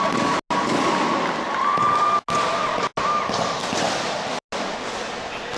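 Spectators' crowd noise at a sepak takraw match, a dense wash of voices. A held, wavering tone rides over it and fades about three and a half seconds in. The sound cuts out completely for a split second several times.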